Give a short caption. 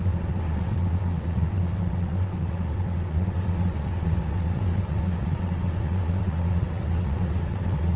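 A steady low hum.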